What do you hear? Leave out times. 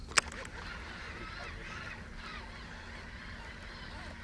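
Birds calling.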